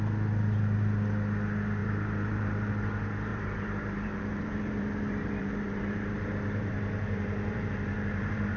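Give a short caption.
Steady low mechanical or electrical hum with a deep base tone and a higher overtone, swelling and easing slightly in loudness.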